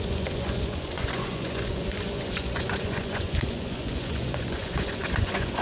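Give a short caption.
Chicken frying in a pan on a gas camping stove: a steady sizzle with scattered sharp crackles and pops.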